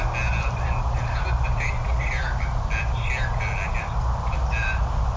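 Birds chirping in short, repeated calls, several a second, over a steady low hum.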